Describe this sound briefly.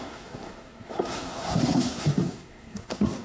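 Corrugated cardboard boxes being cut and pulled apart with a box cutter: irregular scraping, rustling and tearing of cardboard, with a few sharp knocks.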